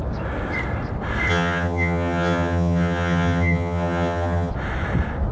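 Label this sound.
shotgun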